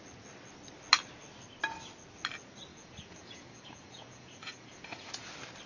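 A metal spoon clinking against a metal bowl, several sharp clinks, one ringing briefly, over faint steady cricket chirping.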